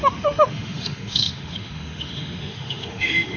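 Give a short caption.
Chicks peeping continually with short, high, downward-sliding cheeps.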